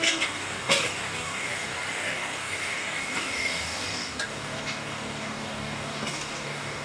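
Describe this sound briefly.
Rear-loading garbage truck running, its bin lifter tipping wheeled bins into the hopper, with a steady mechanical hum.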